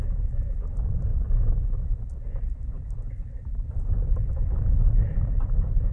Antalgė, Lithuania, sculpture Time
Open air sculpture park in Antalge village. There is a large exposition of metal sculptures and instaliations. Now you can visit and listen art. Multichannel recording using geophone, contact mics, hydrophone and electromagnetic antenna Priezor